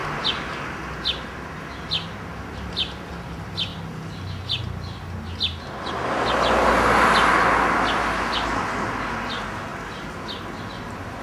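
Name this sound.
traffic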